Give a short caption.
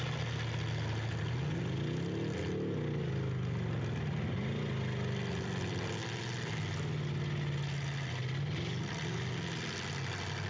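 Demolition derby cars' engines revving up and down under hard throttle.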